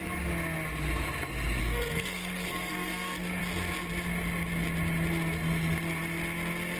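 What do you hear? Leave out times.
Vintage race car's engine at race pace, heard from its open cockpit. The revs climb steadily and fall off sharply several times as it works through gears and corners, over a constant rush of air and road noise.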